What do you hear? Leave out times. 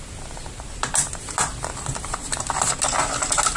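Small Phillips screwdriver backing out the single screw on a laptop hard drive caddy: a run of light, irregular clicks and ticks of the driver tip in the screw head and of the small metal and plastic parts being handled.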